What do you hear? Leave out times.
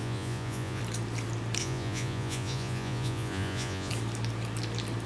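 A cat chewing a piece of raw meat, with many short, irregular clicks, over a steady low hum.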